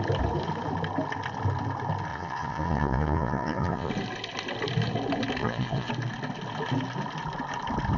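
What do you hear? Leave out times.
Underwater ambience heard through a camera in its waterproof housing.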